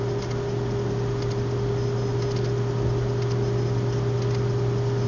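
Steady low hum, two even tones held throughout, with a few faint ticks: background room tone with no speech.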